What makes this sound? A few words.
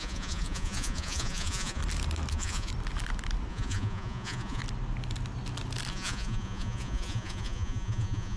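plastic bag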